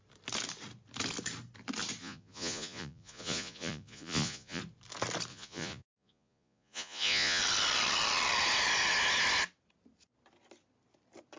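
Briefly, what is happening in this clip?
Hands pressing and squishing thick slime, making rapid, irregular clicking and popping crackles.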